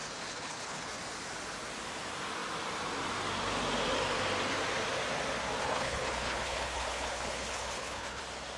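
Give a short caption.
A car passes on the wet road.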